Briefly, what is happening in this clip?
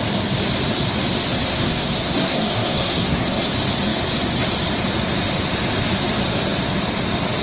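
Large smoke machine with a fan turbine running at half power, blowing out a continuous jet of fog: a steady rushing hiss with a thin high whine on top.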